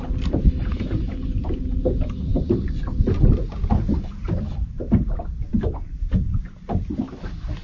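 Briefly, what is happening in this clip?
Water lapping and slapping against a fishing boat's hull, with irregular knocks and clunks of movement in the boat.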